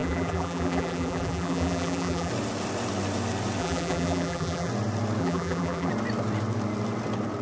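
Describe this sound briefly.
Two battery-electric ride-on mowers, an EGO Z6 zero-turn and a Greenworks Optimus Z stander, running flat out at top blade speed and top ground speed. Their blade motors make a steady hum with a thin high whine over the rush of spinning blades cutting grass.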